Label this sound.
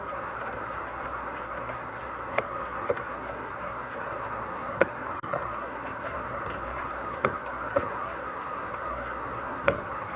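vehicle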